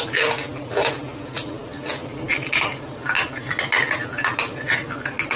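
Close-miked crunching and chewing of a hard, brittle roasted lump held right at a lavalier microphone. The crunches are sharp and irregular, about one or two a second, with a faint low steady hum beneath.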